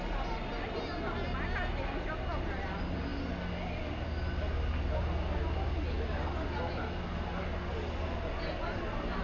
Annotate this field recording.
Enter the MRT Station, Sony PCM D50 + Soundman OKM II